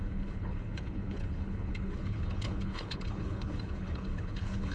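Steady low mechanical hum, with scattered light clicks and rustles of wire and metal being handled.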